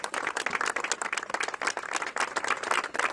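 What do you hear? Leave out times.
Applause: a group of people clapping, many quick overlapping claps.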